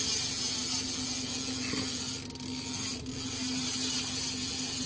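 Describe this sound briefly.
Boat motor running steadily at trolling speed, a constant hum over a steady hiss.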